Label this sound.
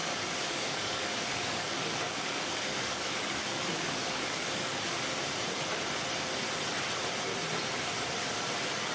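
factory machinery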